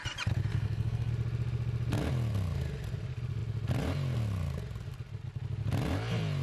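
Fantic Caballero 700's Yamaha CP2 parallel-twin engine firing up through its stacked twin silencers and settling into idle, then blipped hard four times, about two seconds apart, each rev rising sharply and dropping back to idle.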